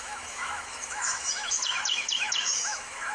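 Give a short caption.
Birds calling in a field recording.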